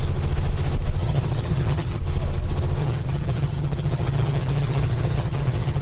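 A small boat's engine running steadily under way, an even low drone with the hiss of water and air over it.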